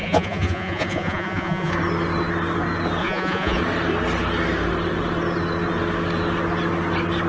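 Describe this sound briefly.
Birds calling now and then over a steady low mechanical hum with an even background hiss.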